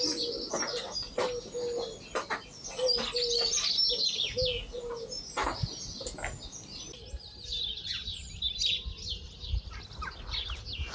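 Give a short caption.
Small birds chirping and singing in quick high phrases, with scattered knocks and taps among them.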